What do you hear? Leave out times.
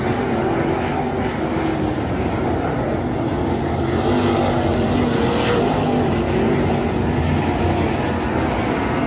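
A field of winged 360 sprint cars running laps on a dirt oval, their V8 engines rising and falling in pitch as they go through the turns.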